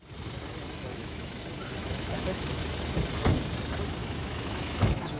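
A vehicle engine running steadily close by, mixed with people talking in the background, with two short knocks about three and four and a half seconds in.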